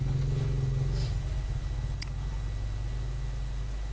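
Two sharp computer-mouse clicks about two seconds apart, over a low droning hum that is loudest in the first second and then fades.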